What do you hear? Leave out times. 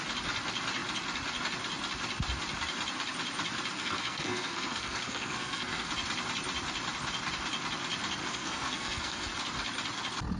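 Farm feed auger and its engine running steadily while loading feed into a truck-mounted feed box.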